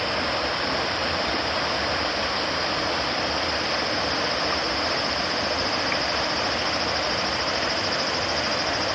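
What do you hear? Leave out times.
Steady rushing of flowing stream water, an even noise with no breaks, with a steady high-pitched hiss riding on top.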